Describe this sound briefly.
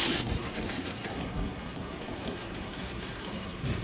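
Thunderstorm: heavy rain pouring down with thunder rumbling.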